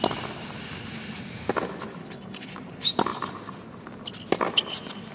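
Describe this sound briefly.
Tennis rally on a hard court.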